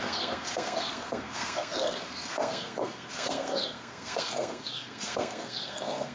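Hands mixing sand and polystyrene beads in a glass bowl: a grainy rustle with irregular sharp clicks of grains and fingers against the glass.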